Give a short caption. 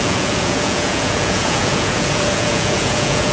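Steady machinery din of a potato chip production line, conveyors and processing equipment running continuously, with a faint steady hum.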